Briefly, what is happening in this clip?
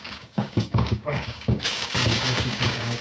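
Paper wrapping crinkling and rustling as a sneaker is pulled out of its box, with quick scuffs and taps of handling.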